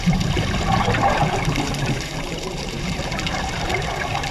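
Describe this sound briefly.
Scuba diver's breathing heard underwater.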